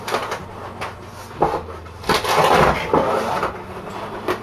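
Cardboard parcel box being wrenched and torn open by hand: irregular scraping and tearing of cardboard, loudest between about two and three seconds in.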